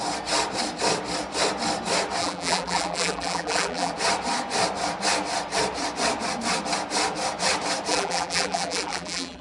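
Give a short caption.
Japanese handsaw cutting through a redwood timber.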